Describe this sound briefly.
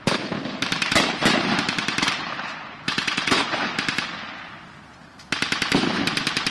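Blank-firing gunfire in a mock battle.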